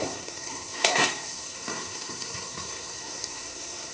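Thick rui fish kalia gravy sizzling and bubbling in a kadai on a gas flame, its water nearly cooked off. A sharp knock right at the start and a louder metallic clatter about a second in, with a few lighter taps after.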